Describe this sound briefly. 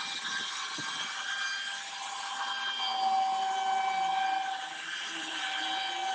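CNC router spindle whining steadily while its bit carves relief grooves into a wooden door panel, with the hiss of the cutter chipping wood.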